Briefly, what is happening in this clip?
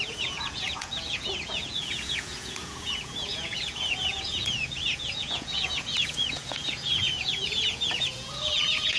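Chickens clucking.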